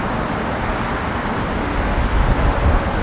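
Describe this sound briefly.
Boeing 767-300ER jet engines running at low power as the airliner taxis, a steady roar heard from a distance.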